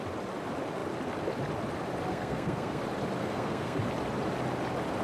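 Fast-flowing river water rushing steadily, with a faint low thud about three and a half seconds in.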